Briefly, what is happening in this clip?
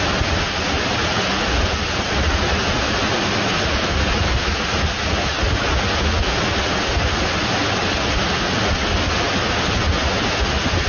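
Steady rush of a small waterfall pouring down a rocky creek cascade, an even hiss of white water with a low rumble beneath.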